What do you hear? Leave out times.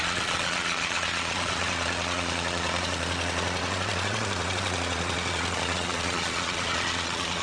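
Ford 302 small-block V8, bored .030" over, running with an open, really loud exhaust, its speed rising and falling a few times as the throttle is worked at the carburetor. A knock from the #1 connecting rod, which runs without its bearing, is heard a little through the exhaust.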